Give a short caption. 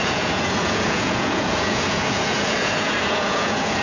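Double-stack container well cars of a freight train rolling past at speed: a steady, loud rumble and clatter of steel wheels on rail.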